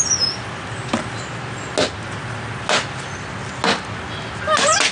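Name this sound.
paintbrush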